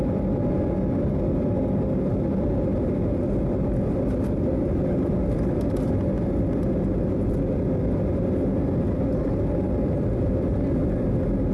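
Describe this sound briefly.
Airbus A320neo's jet engines at takeoff thrust, heard from inside the cabin over the wing: a loud, steady rush with a faint whine, through the takeoff roll and lift-off.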